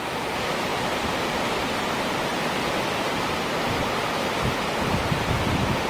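Fast river water rushing and churning steadily through rapids below a weir, a constant full roar of white water.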